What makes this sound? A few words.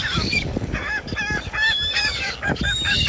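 gull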